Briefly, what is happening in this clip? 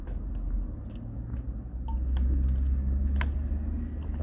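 Small light clicks and taps of plastic as fingers handle the power-button piece against the plastic top case of a Lenovo IdeaPad 100, about a dozen scattered through.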